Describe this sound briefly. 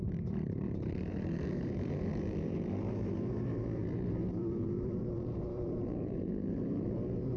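Two-stroke single-cylinder engine of a Honda ATC250R three-wheeler at race pace, revving up and falling off again and again as the rider works the throttle around the motocross track.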